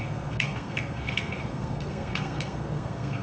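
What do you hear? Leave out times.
Small toy cars clicking lightly against each other as they are picked up and set down, in scattered single clicks.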